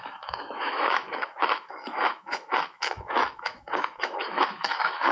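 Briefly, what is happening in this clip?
Crunching and chewing of mouthfuls of refrozen ice chunks coated in matcha and milk powder, a rapid, unbroken run of crisp crunches.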